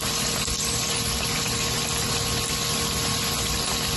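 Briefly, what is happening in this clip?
Filo-pastry briouates frying in a pan of oil over a moderate heat: a steady soft sizzle of bubbling oil with a few faint crackles.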